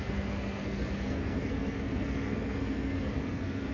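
A vehicle in motion: a steady low rumble with an engine or motor hum whose pitch steps up a little over a second in and then holds.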